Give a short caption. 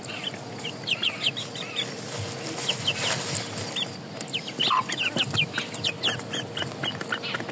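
Hens pecking grain off a concrete floor: many quick, light taps of beaks on the ground.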